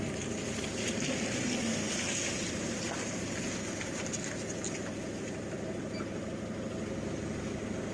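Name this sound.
car engine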